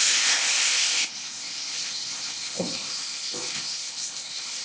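Pieces of pona fish (young carp) frying in hot oil in a kadai: a loud burst of sizzling as they go into the oil, dropping after about a second to a steady sizzle.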